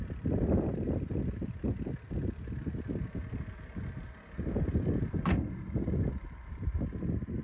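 Gusting wind buffeting the microphone, rising and falling unevenly, with one short rising whistle about five and a half seconds in.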